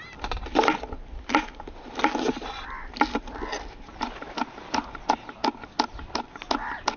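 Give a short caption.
Kitchen knife chopping green chillies on a wooden cutting board.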